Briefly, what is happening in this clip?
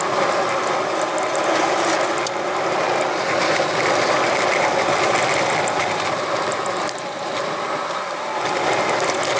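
Car driving on a rough dirt road, heard from inside the cabin: a steady low engine and road hum.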